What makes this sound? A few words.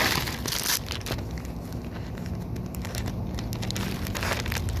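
foil wrapper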